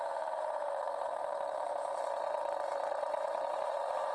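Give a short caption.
Recorded Kenworth truck engine sound from an RC sound video, played back through a tiny metal-cone speaker. It is tinny, with no bass.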